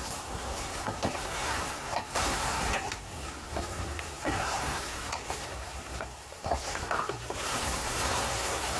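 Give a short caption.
Pork ribs braising in a soy-based seasoning sauce sizzle and bubble in a pan over medium-high heat as the sauce reduces, with a spatula stirring and clicking against the pan. The sound changes abruptly a few times.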